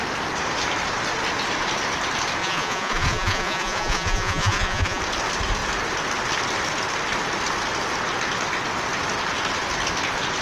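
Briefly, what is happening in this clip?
Steady rain pouring down on wet ground and roofs, an even continuous hiss.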